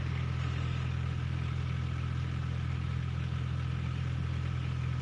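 A vehicle engine idling close by: a steady, even low hum.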